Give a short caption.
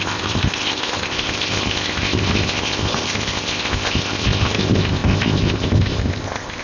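Fish frying in hot oil.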